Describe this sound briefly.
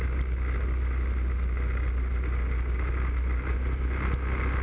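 ATV engine running steadily while the quad rides along a dirt trail, picked up close by a microphone on its front rack, with a heavy low rumble throughout.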